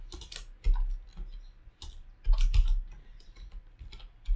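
Computer keyboard typing: irregular keystroke clicks with low thuds, a quick run of keys about two and a half seconds in.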